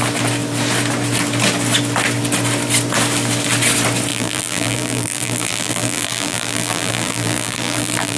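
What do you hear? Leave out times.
Velcro strips and cloth rustling and crackling, with short scratchy rips, as a softbox's front diffusion baffle is pressed on and adjusted along its Velcro edges.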